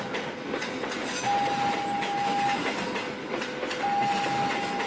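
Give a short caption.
Passenger train coaches rolling past with a steady rush and wheel clatter over the rail joints.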